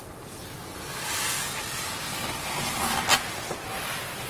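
Rustling handling noise of cushions and boards being moved, with one sharp click about three seconds in.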